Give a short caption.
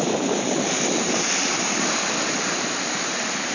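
Sea surf breaking and washing up a sandy beach, mixed with wind buffeting the microphone.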